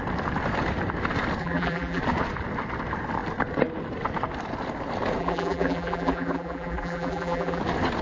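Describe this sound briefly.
Mountain bike rolling fast down a rocky gravel trail: a steady rush of tyre crunch, bike rattle and wind on the microphone.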